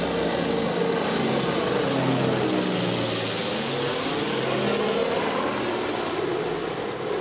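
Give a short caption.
Twin-propeller amphibious water bomber flying low overhead.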